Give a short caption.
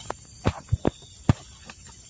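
Steady high-pitched insect chorus with a lower call pulsing over and over beneath it, and scattered sharp clicks and taps close by.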